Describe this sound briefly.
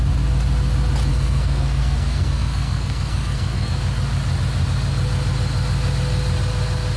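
Modified 2007 Shelby GT500's supercharged V8 idling with a steady, pulsing low rumble, breathing through long-tube headers with no catalytic converters.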